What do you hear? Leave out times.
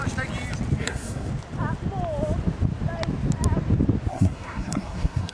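A ridden horse's hoofbeats on a soft arena surface, a run of repeated dull thuds as it trots or canters around the school.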